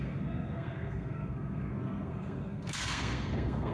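Steady low background rumble. About three seconds in, a sudden hissing whoosh fades away over about a second as a glass door is swung open.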